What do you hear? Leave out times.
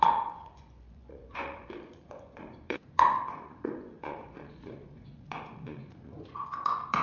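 Close-miked chewing of hard, crunchy food: crisp crunches come in irregular clusters.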